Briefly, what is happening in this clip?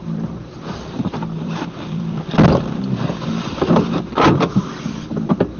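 Cab of a 2002 Chevrolet Silverado 2500HD driving slowly with a broken center driveshaft (carrier) support bearing: a low pulsing drone.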